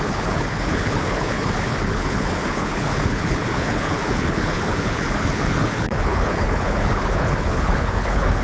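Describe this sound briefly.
Waterfall on a mountain stream: a loud, steady rush of falling water.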